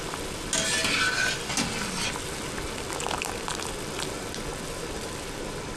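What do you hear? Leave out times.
Pierogi cooking in a pot of boiling water, a steady bubbling hiss.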